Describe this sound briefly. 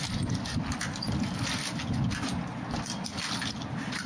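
Front-wheeled walker moving over concrete: the wheels rolling, the tennis-ball back legs scraping and knocking as it is pushed forward, with shuffling steps.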